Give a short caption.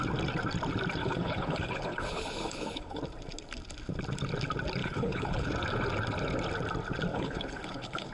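Scuba breathing through a regulator, heard underwater at the camera.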